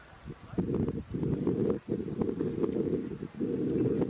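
Wind buffeting a small clip-on microphone: a loud low rumble in gusts, dropping out briefly several times.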